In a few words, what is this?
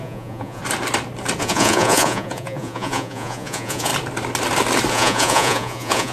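tissue paper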